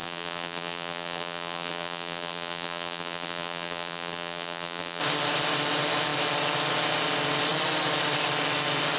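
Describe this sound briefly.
Steady hum of a Mikrokopter Koax-Quadro X8 multicopter's eight electric motors and propellers, heard from on board, with many held tones over an even hiss.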